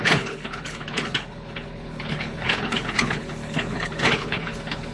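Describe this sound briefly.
Kobelco SK03 mini excavator's diesel engine running steadily, with frequent short knocks and clanks from the arm and bucket as they dig mud from a flooded field.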